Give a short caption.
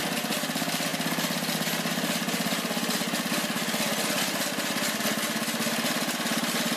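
Sears Super 18 Hydro-Trac garden tractor engine running steadily, with a loud mechanical clatter over it that the owner puts down to the clutch.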